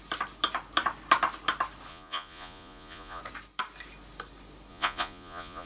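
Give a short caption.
Metal spoon stirring thick tahini sauce in a glass bowl, clicking and scraping against the glass in quick irregular strokes. The sauce has just thickened after water was stirred into the sesame paste.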